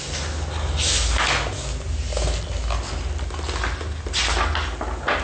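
A few short rustling and scraping sounds of something being handled, over a low steady hum.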